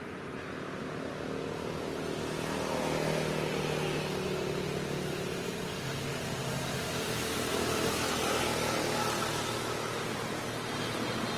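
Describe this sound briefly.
A motor vehicle's engine running as it passes.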